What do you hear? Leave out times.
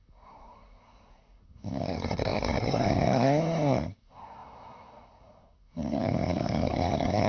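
Ginger tabby cat snoring loudly in its sleep: three long snores with quieter breaths between them.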